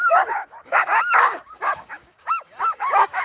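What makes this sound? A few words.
dog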